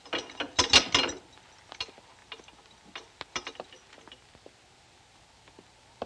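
Keys and the lock of a barred metal cell door clicking and rattling as it is unlocked and opened: a dense run of metallic clicks about half a second in, then scattered lighter clicks.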